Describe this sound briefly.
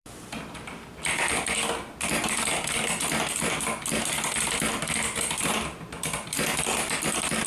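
Typing on a mechanical keyboard.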